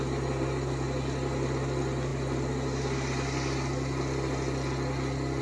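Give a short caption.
Steady low electrical hum of a CNC hot-wire foam cutter running while its wire cuts slowly through an EPS foam block, with a few faint ticks.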